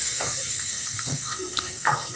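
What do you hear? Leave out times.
Carbonated orange soft drink poured from a plastic bottle into a small plastic cup and tipped out into a wok over chopped aromatics, a steady pouring and fizzing with a few light knocks of the cup.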